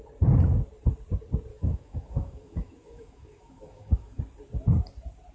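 Irregular dull thumps and taps of fingers on a phone's touchscreen, picked up by the phone's own microphone while drawing, over a faint steady hum.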